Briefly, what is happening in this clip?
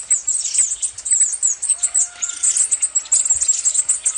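Red-necked tanager singing: a long, unbroken run of rapid, very high, thin notes, with scattered fainter chirps beneath.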